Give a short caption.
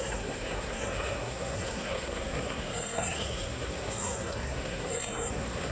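Stream water trickling and running steadily.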